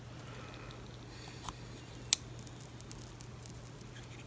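Soldering iron working a copper strip laid across an SMD chip's pins: faint scattered ticks and clicks, with one sharper click about two seconds in, over a low steady hum.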